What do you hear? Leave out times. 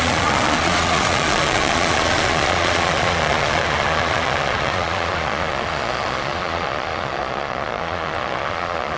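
Airbus A320neo with CFM LEAP-1A engines on its landing pass.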